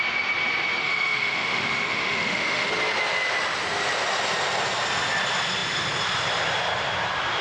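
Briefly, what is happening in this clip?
Boeing 747-400's four GE CF6-80C2 turbofan engines at takeoff thrust during the takeoff roll: a high whine over a broad rumble that grows louder as the jet passes close.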